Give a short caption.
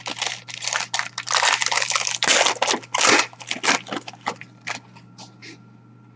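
Foil wrapper of an Upper Deck Ultimate Collection hockey card pack crinkling and tearing as it is ripped open by hand.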